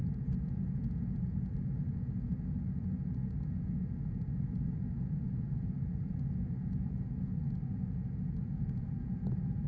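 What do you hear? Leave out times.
Cabin noise of an Airbus A380 taxiing: a steady low rumble of the engines and wheels, heard from inside the cabin at a window seat.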